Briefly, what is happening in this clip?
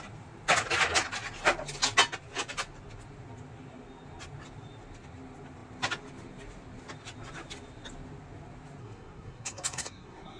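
Sharp plastic clicks and knocks of an induction cooker's plastic top frame and control circuit board being handled and fitted by hand, over a low steady hum.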